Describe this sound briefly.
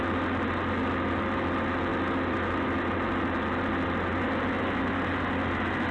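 CAT 320C excavator's diesel engine running steadily, heard from inside the cab: a steady drone with a constant higher tone on top, while the boom and bucket are cycled to warm up the hydraulics.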